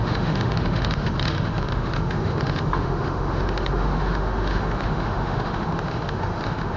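Inside a moving car: steady road and engine rumble with frequent small clicks and rattles as it drives along a lane.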